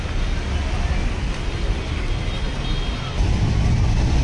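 Road traffic: cars passing with a low, steady rumble, louder from about three and a half seconds in.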